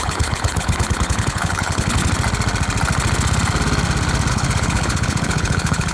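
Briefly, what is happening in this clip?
Repainted Briggs & Stratton Model 23-B single-cylinder engine running with a steady, rapid firing beat.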